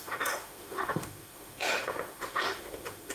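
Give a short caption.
Metal hand tool clicking and clinking on the snug 5 mm rear-fender bolts under a Kawasaki ZX-4RR's tail as they are worked loose.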